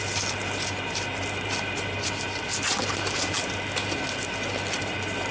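Veal ossobuco in tomato sauce simmering in a pan: soft bubbling pops and ticks, a few louder ones about two and a half seconds in, over a steady low hum.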